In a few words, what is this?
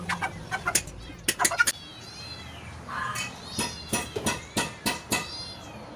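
metal clicks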